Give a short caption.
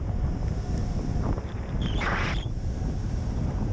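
Wind buffeting the camera's microphone in a loud, steady low rumble, with short bursts of hiss as gusts hit.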